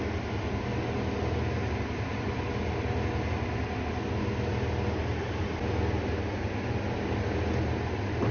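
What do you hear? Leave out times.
Steady whirring hum of a kitchen fan running over a wok of braising pork hock.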